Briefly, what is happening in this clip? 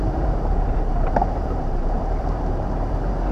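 Four-wheel-drive vehicle crawling over a rocky track: steady engine and tyre rumble, with scattered short knocks and rattles.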